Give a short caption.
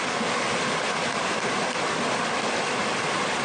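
Steady rush of a rocky stream, water running over stones in small cascades.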